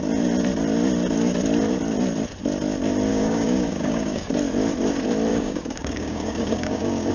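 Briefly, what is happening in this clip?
KTM 250 EXC two-stroke enduro motorcycle engine running under load on the trail, heard from on board, its note rising and falling with the throttle and dropping off briefly several times as the throttle closes.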